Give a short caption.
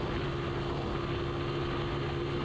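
Motorcycle engine running at a steady cruise on the highway, its hum holding an even pitch, under a constant rush of wind and road noise.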